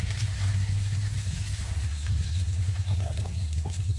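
A steady low drone, with a few faint short high chirps in the second half.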